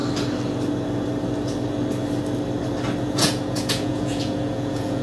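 Soft wet handling of a pork chop being dredged in egg wash in a glass bowl, with two short knocks about three and a half and four seconds in, over a steady low hum.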